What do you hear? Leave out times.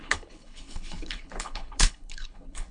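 Close-up cracking and snapping of a cooked giant crayfish's shell and legs as they are broken apart by hand, with crunching and chewing in between.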